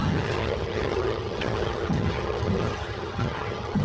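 Kitchen tongs tossing spaghetti in a steaming pot. The sound is soft, with a sharp click just after the start and a few faint knocks of the tongs against the pan over a low, steady hiss.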